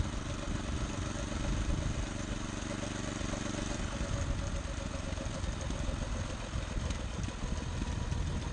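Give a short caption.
Small engine of a homemade motorized rail cart running steadily as the cart travels along the track.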